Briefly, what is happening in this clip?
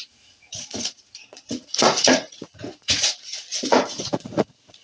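Wooden rolling pin rolling out dough on a sheet of baking paper: paper rustling and crinkling with irregular knocks of the pin.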